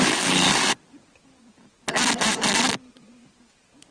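Tivoli Audio PAL+ portable radio being tuned up the FM band: two short bursts of radio sound, each about a second long, with the set muted between frequency steps.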